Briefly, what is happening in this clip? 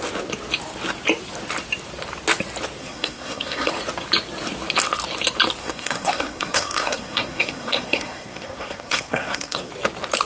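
Close-miked chewing of a bite of fried shrimp burger: soft, irregular crunching and moist mouth clicks as the breaded shrimp patty and bun are chewed.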